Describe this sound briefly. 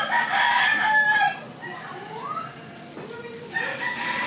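A rooster crowing faintly.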